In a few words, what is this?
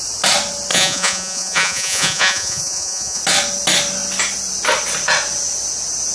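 hand tools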